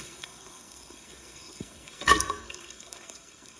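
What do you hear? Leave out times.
Tap water pouring into a metal pot of chopped duck carcass pieces as they are rinsed, with a few sudden knocks.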